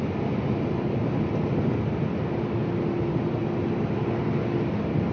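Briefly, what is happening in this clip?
Mercedes-Benz Actros lorry cruising at a steady speed: an even engine drone mixed with tyre and road noise, heard from inside the cab, with a faint hum that comes and goes.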